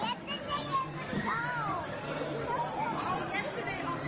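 Dining-room chatter from a crowded restaurant, with high-pitched children's voices. One child's voice sweeps up and down about one and a half seconds in.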